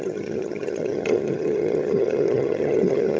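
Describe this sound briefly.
Muffled underwater noise picked up by an action camera in its waterproof housing: a steady low hum with scattered small clicks.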